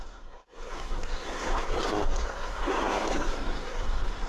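Trout stream water rushing and splashing steadily, with a brief near-silent break about half a second in.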